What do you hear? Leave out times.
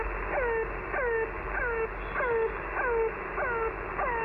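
The shortwave mystery station known as 'the Air Horn', received on an Icom IC-705 in upper sideband.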